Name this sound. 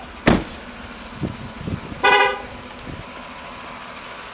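car door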